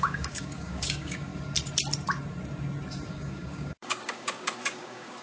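Sphynx cat pawing at water in a bowl: small splashes and drips with scattered taps over a steady low hum. About three and a half seconds in this gives way to a quieter stretch with a few short soft clicks.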